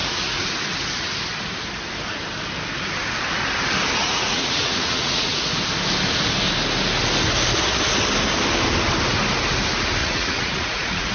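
Road traffic driving past on a wet road: a steady rush of tyre spray and hiss, swelling as a lorry goes by about halfway through.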